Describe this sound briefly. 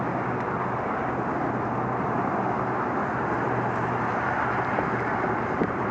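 Steady, even hiss of road traffic on the causeway bridge nearby.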